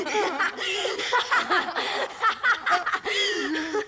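Young women laughing and giggling in quick, broken bursts, close up.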